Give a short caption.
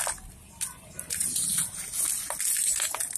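Dry red soil clumps squeezed and crumbled by hand in a plastic tub: gritty crunching and crackling in irregular bursts, with a few short lulls.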